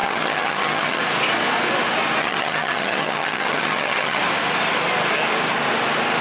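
Steady, even rushing noise of a busy race paddock, with faint indistinct chatter.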